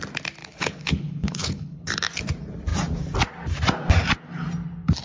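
A chef's knife chopping and scraping into the husk of a young coconut: a quick series of sharp cutting strokes, several a second, over a faint low hum.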